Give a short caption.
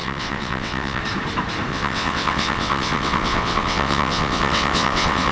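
GWR small prairie 2-6-2 tank steam locomotive passing with a goods train, working hard.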